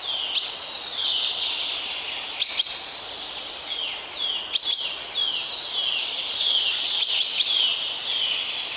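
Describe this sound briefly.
Birds singing.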